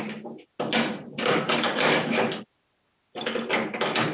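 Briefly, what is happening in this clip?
Metal clattering and knocking in four irregular bursts as the copper work coil of an induction heater is handled.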